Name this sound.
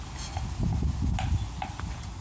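rumble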